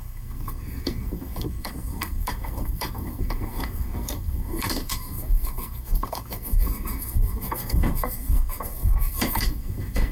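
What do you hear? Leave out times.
Needle plate screw on a Janome sewing machine being fitted and turned in with a small screwdriver: faint metal-on-metal clicks and scraping.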